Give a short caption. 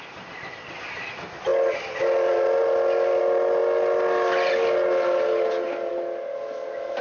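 C11 steam locomotive approaching and growing louder.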